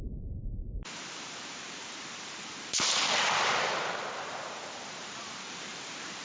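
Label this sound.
explosion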